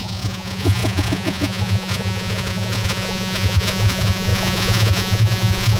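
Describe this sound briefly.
Nissan Patrol SUV's engine running as it drives through a shallow river, with water splashing and surging around its wheels and body.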